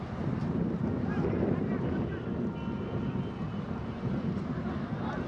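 Wind buffeting the camera microphone in a steady low rumble, with the indistinct chatter of a crowd of spectators beneath it.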